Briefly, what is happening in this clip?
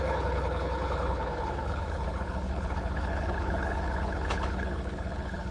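Brabus-tuned Mercedes engine just started and idling.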